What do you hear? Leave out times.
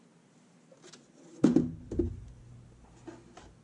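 The CrowBox housing being turned over and set down on a cutting mat.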